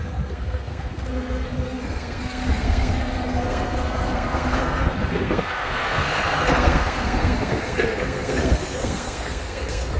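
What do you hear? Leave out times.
Train running along the rails with a steady low rumble.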